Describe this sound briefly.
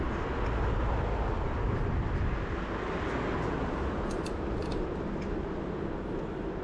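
Street traffic heard from a moving bicycle, with a steady wind rumble on the action-camera microphone.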